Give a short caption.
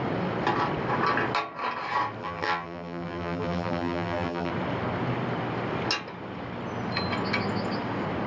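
Small metal hardware clinking and tapping against a hollow aluminium pole, in scattered sharp clinks.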